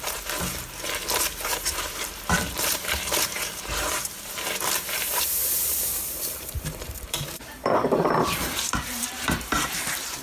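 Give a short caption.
Silicone spatula stirring and scraping melted sugar and butter syrup in a non-stick pot, with a light sizzle and many small irregular scrapes and taps.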